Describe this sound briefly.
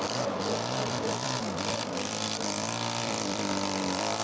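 Hill-climb dirt bike with a paddle rear tyre revving hard on full throttle up a steep slope, its engine pitch rising and falling repeatedly as the revs change.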